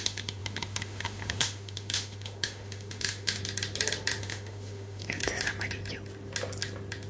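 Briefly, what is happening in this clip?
Fast, dense tapping and scratching on an object close to the microphone, as an ASMR trigger, with short pauses between runs. A steady low hum runs underneath.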